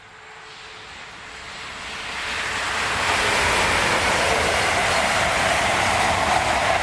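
An East Midlands Trains Class 222 Meridian diesel train approaching and passing at speed. Its rush of engine and wheel noise grows steadily louder over about four seconds, then stays loud and steady.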